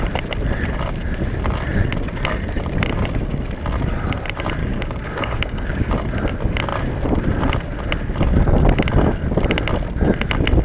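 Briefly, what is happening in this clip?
Wind buffeting the microphone over the clatter of a cyclocross bike ridden fast over bumpy grass and mud, with frequent sharp rattles and knocks from the bike on the rough ground.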